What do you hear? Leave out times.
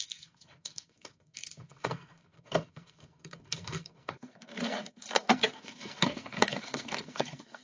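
Objects being handled at close range.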